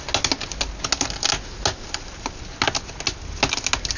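A cat's claws raking a sisal-rope scratching post: irregular scratchy clicks, a few a second.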